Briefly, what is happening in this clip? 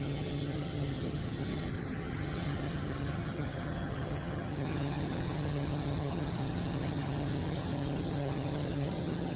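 Steady outdoor airport-apron noise: a continuous mechanical drone with a steady low hum from aircraft ground equipment.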